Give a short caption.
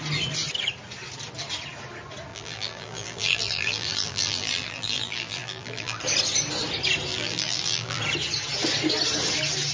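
Budgerigars chattering: a continuous stream of rapid high chirps and squawks from several birds.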